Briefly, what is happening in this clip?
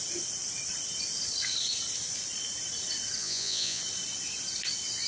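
Steady high-pitched chorus of insects over a rice paddy.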